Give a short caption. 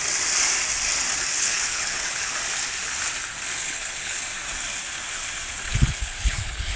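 Dry tree branches dragged along a dirt road, a steady scraping hiss that slowly fades as the load moves away.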